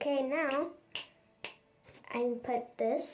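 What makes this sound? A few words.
girl singing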